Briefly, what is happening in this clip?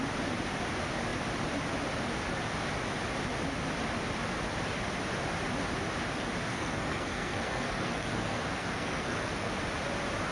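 Steady rush of pumped water pouring across a FlowRider artificial sheet wave.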